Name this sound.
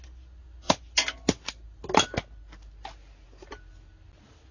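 axe handling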